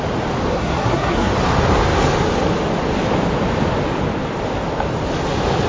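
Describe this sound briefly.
Sea surf breaking and washing over a flat rock ledge, with wind buffeting the microphone.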